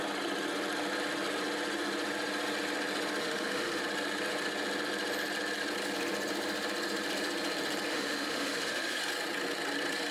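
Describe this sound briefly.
SK11 SDP-300V benchtop drill press running steadily, its twist bit boring into a wooden board with a rasping cutting sound.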